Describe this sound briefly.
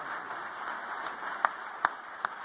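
Audience applauding.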